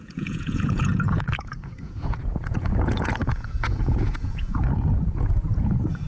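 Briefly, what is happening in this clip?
Scuba breathing heard underwater.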